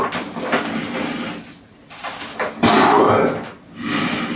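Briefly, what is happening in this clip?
A man breathing heavily in an ice bath.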